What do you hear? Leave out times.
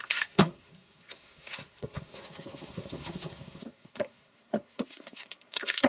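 Steel plane iron from a vintage Anchor hand plane being rubbed back and forth on a sharpening stone: a steady scraping, broken by a few sharp knocks.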